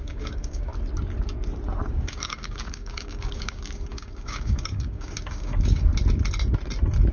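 Dogs eating from their bowls, kibble mixed with egg and cabbage: a quick, uneven run of crunching and clicking.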